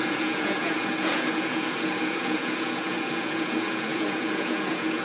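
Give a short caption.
Fidget spinner spinning flat on a wooden tabletop, giving a steady whirring hum.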